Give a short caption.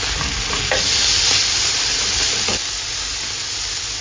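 Steaks sizzling as they sear in a hot nonstick frying pan, with a steady hiss.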